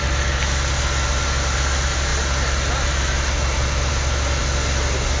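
A vehicle engine idling steadily, a low, even rumble.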